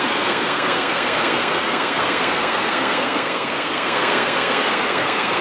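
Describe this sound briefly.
Heavy, steady rain.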